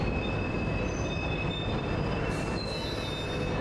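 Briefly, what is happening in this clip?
London Underground Piccadilly line 1973 Tube Stock train running into the platform and slowing, with a steady rumble of wheels on rail.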